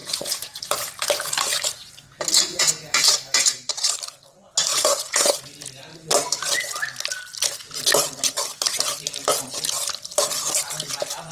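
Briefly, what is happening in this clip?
Raw beef chunks being mixed by hand in a stainless steel bowl: frequent clanks, knocks and scrapes against the metal bowl.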